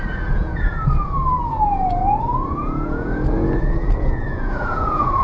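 Police car siren wailing in a slow rise and fall, heard from inside the pursuing patrol car, over a low rumble of engine and road noise.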